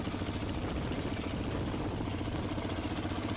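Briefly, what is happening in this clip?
Motorcycle engine running while riding, its pitch drifting up and down with the throttle, with wind rushing over the microphone.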